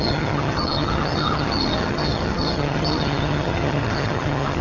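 Birds calling over a steady low rumble: short high chirps repeat about twice a second for the first three seconds, and lower wavering calls come about a second in and again near the end.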